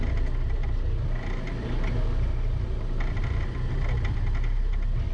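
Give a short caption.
Sport-fishing boat's engines running with a low, steady rumble.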